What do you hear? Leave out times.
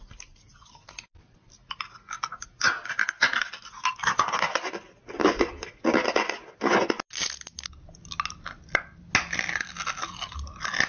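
Close-up chewing, biting and crunching of food.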